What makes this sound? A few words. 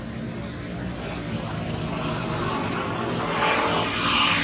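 engine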